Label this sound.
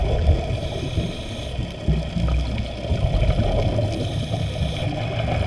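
underwater water noise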